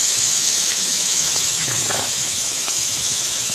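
Water just added to a hot wok of stir-fried minced pork, sizzling and hissing steadily as it comes to the boil.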